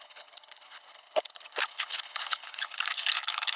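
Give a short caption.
Upholstery fabric rustling and crinkling as hands lay it over a spray-glued door trim panel and smooth it down, with many small crackles and ticks.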